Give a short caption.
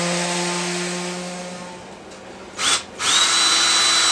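Random orbital sander running on pallet-wood boards.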